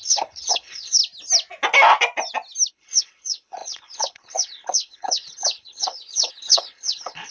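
Aseel chicks peeping without pause, high falling peeps several a second, over a hen's low, regular clucks. A louder, harsher burst of sound comes about one and a half seconds in.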